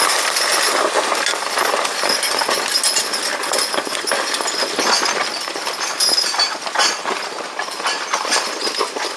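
Team of Percheron draft horses pulling a steel Oliver 23A sulky plow through garden soil: hooves clopping with a constant clatter of clicks and knocks from the plow and harness. It grows slowly fainter as the team moves away.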